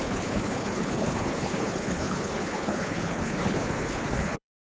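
Steady rushing of a shallow, rocky river flowing, which cuts off suddenly near the end.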